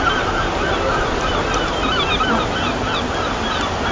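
Birds chirping and twittering, many short calls overlapping, with a faint low rumble beneath.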